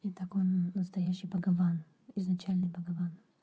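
A person speaking for about three seconds, with a short break in the middle.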